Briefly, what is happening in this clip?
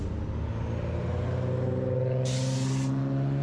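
Car engines running at low revs as cars roll past.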